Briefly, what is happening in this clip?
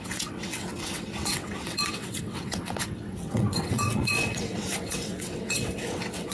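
Metal forks scraping and clinking against ceramic plates, with soft chewing, as two people eat a chive salad. Scattered light clinks, a few ringing briefly.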